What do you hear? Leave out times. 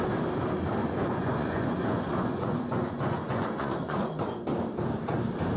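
Freight train of Uacns covered hopper wagons rolling past close by, wheels clattering over the rails.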